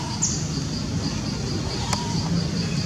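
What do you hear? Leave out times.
Outdoor forest ambience.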